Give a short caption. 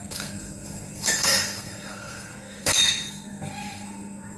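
Glass bowls clinking and knocking against a stainless steel tray as they are set down.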